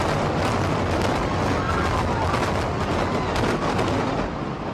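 Controlled implosion of the Sands hotel tower: a rapid string of demolition charges going off with a heavy low rumble as the tower comes down. The bangs thin out about four seconds in.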